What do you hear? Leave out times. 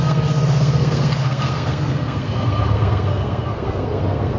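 Diesel locomotives hauling a freight train approach and pass, with a steady low engine note and wheel-on-rail noise.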